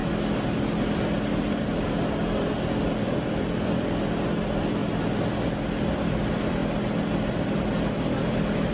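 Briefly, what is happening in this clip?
Doosan DBC130II CNC horizontal boring mill running under power, a loud steady mechanical hum with several constant tones, while its spindle quill moves in the head.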